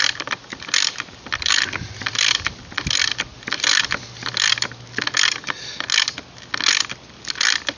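Ratchet wrench clicking in short strokes, about two to three clicks a second, as a bolt is tightened into an epoxied T-nut to draw it snug.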